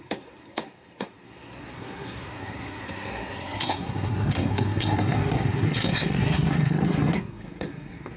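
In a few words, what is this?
glass bottles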